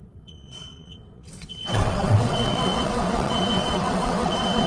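A semi truck's starter cranks the cold diesel engine, starting loud and steady about two seconds in. A dashboard warning buzzer beeps before the cranking and keeps beeping about once a second during it.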